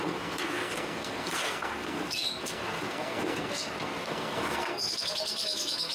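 Clicks, knocks and scrapes of computer hardware being handled as an IDE ribbon cable is fitted inside a desktop system unit, with a quick rattling run of small clicks near the end.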